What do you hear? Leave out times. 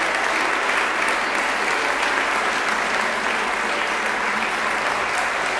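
Audience applauding, steady and sustained.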